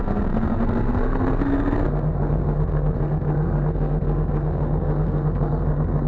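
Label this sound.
engine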